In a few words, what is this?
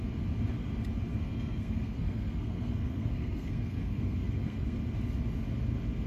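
room noise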